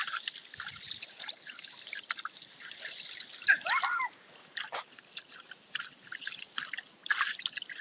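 Shallow muddy paddy-field water splashing and trickling in many small irregular strokes as a man wades and works his hands through it.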